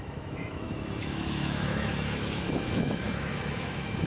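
A small motorcycle engine passing close by, growing louder through the second half.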